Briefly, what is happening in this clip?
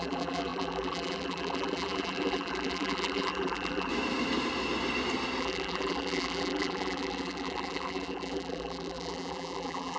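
Classic 1955 Chevrolet cars' engines and exhausts running as the cars drive slowly past one after another.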